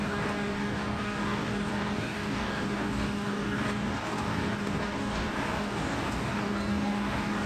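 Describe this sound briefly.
Claas Jaguar and John Deere 5830 self-propelled forage harvesters picking up and chopping grass for silage, heavy diesel engines running under load with tractors working alongside.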